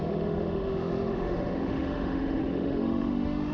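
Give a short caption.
Yamaha YZ450's single-cylinder four-stroke engine running under the rider while riding along.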